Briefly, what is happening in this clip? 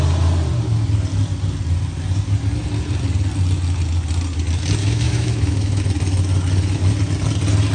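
Car engine running steadily.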